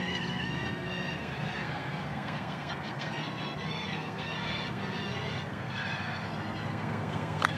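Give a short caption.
A large flock of birds calling continuously, many short overlapping honks and chatter, over a steady low hum.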